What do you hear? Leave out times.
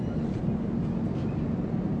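Steady hum and rush of an LHB coach's air-conditioning exhaust, mixed with the running noise of the coach moving slowly, with a few faint clicks.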